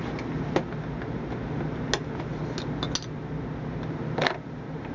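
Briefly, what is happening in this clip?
A few sharp plastic clicks and knocks as a calculator is handled, its battery cover unsnapped and an AA battery pulled out of the compartment.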